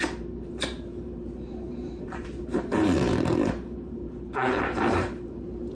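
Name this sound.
raspberry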